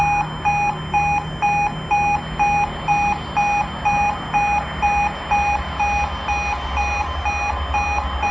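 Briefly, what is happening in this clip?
Level crossing warning alarm sounding a steady pulsing two-tone beep.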